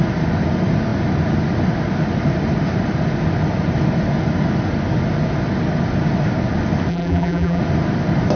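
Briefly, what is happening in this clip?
Steady low rumble of a gas stove burner with water boiling in the pan beneath a plate of okra set over it to steam. A few faint clicks of plastic tongs against the plate.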